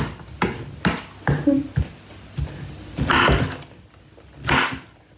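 Kitchen knife cutting raw cauliflower on a wooden cutting board: a run of about six sharp knocks as the blade meets the board, then two longer, noisier knife strokes through the florets about three and four and a half seconds in.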